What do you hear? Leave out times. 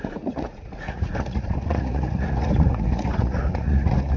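2018 Canyon Torque CF9 Pro mountain bike riding a rough trail: tyres rolling over dirt and rocks with frequent knocks and rattles from the bike.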